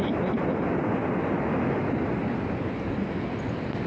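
Steady rushing outdoor background noise with no distinct events.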